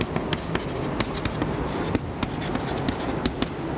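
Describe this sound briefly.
Chalk writing on a blackboard: a run of quick taps and scratching strokes.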